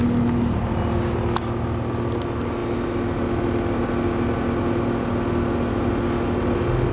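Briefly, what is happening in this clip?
Class 197 diesel multiple unit's underfloor engine and transmission, heard from inside the carriage as the train pulls away from a station: a steady drone.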